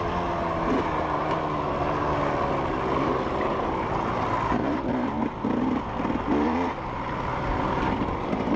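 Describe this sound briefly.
Off-road racing engine at full effort, revving hard. Its pitch climbs steeply, drops, and climbs again over and over with throttle and gear changes.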